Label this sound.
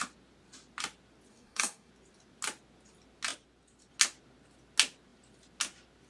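trading cards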